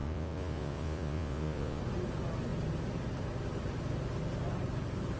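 A boat's motor running steadily under way, a constant low hum with a wash of wind and water noise over it.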